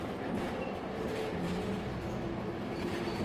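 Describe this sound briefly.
Heuliez GX 137 city bus on the move, its engine and transmission pitch rising and falling as it speeds up and slows.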